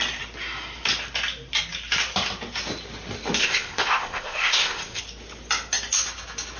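Rummaging through a soft-sided tool bag: irregular small clicks, clinks and rustles of tools and fittings being handled, with a few sharper clicks in the second half.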